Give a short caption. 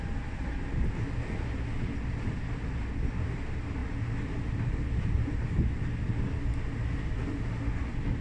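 Tokyo Metro 05 series train running, heard inside the car: a steady low rumble from the running gear.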